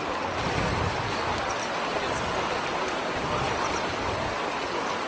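Fast-flowing floodwater of a river that has burst its banks, rushing in a steady wash of noise.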